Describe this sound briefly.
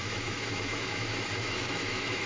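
A steady low motor hum with an even hiss over it, typical of vegetables frying in oil with a kitchen fan running.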